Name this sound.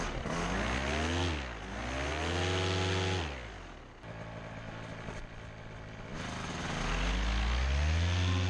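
paramotor engine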